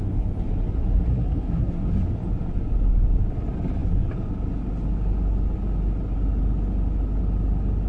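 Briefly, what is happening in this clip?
A vehicle driving on a rough dirt road, heard from inside the cab: engine running and tyre and road rumble, a steady low rumble.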